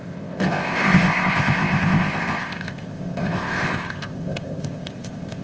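Peco designing sewing machine running in two bursts, about two seconds and then half a second, over a steady motor hum.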